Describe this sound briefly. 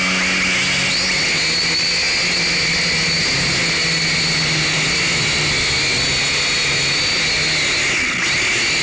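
Syma X5C quadcopter's small motors and propellers whining, heard up close through its onboard camera's microphone, steady and high with lower tones that waver as the throttle changes.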